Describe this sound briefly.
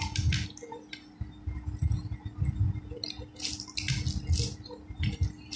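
Eating rice by hand: fingers squishing and mixing rice with fried potato and curry on a plate, with wet chewing and lip-smacking in an irregular run of short squishy clicks and smacks.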